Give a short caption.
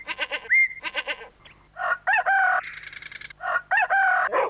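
A string of animal-like calls, several of them long and bending in pitch, between rapid clicks and short steady beeps.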